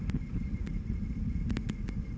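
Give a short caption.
Wind buffeting an outdoor nest camera's microphone: a loud, steady low rumble with scattered sharp clicks.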